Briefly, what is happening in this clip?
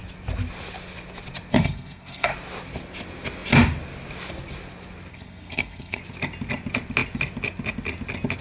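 Light knocks and clicks of a drill's motor and metal gearbox assembly being handled and set into its plastic housing.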